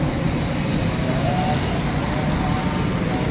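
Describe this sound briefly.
Steady low motor-vehicle rumble.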